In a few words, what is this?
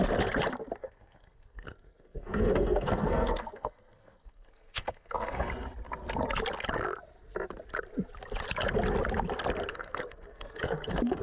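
water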